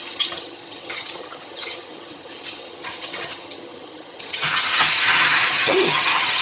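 Boiled macaroni drained from a steel pot into the sink: a few light knocks of the pot at first, then, about four seconds in, the cooking water pours out in a loud rushing splash that tapers off near the end.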